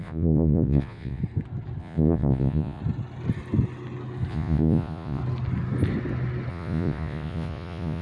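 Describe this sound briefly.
Wheel loader's diesel engine running steadily.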